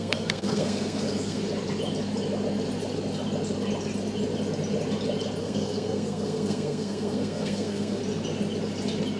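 Aquarium filters running: water trickling and splashing at the surface over a steady low hum, with a few faint clicks. The sound fades out at the very end.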